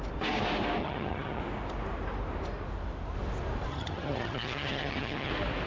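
Fireworks launched from a skyscraper going off: a sharp bang about half a second in, then a continuous rumble of further bursts, with denser crackling starting about four and a half seconds in.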